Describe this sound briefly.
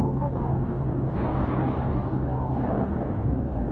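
An engine running steadily with a low hum, with indistinct voices now and then.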